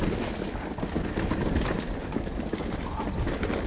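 Enduro dirt bike on a rough trail: a steady rumble with many quick knocks and rattles as the bike jolts over the ground.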